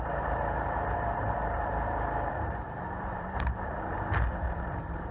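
Jet boat under way, its engine running with water rushing along the hull, heard from on board. Two sharp knocks a little past halfway stand out above the steady noise.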